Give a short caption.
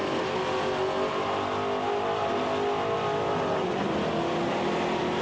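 Drag-racing cars at full throttle, among them a 1973 Dodge Charger's 400 Magnum big-block V8, launching off the line and running down the strip.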